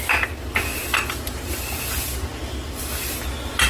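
Wooden rolling pin rolling out soft dough on a floured wooden board, with a few short sharp clicks and knocks from the pin and its handles: three in the first second and a half and a louder one near the end.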